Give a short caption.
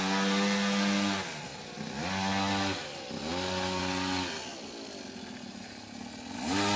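Small 50cc two-stroke mini moto engine revving up and falling back again and again as it is ridden.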